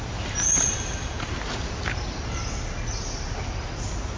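Outdoor forest ambience: a steady low rumble under a faint, steady high tone, with a short high-pitched call about half a second in and a few fainter high calls later.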